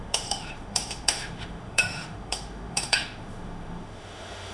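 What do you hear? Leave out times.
A metal spoon clinking against a ceramic bowl while salad is scooped out.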